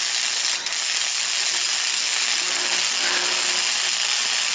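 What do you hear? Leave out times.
Electric arc welding on steel.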